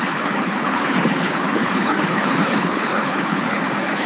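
Steady background rushing noise with no breaks or single events.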